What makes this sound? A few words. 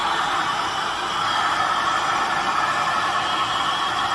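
heat gun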